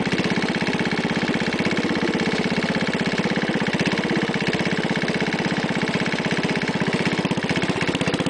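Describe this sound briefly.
Wheel Horse garden tractor's engine running steadily as the tractor is driven.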